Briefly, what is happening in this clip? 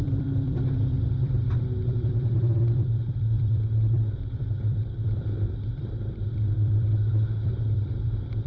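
Four-cylinder dirt-track race car's engine heard from inside the cockpit at racing speed.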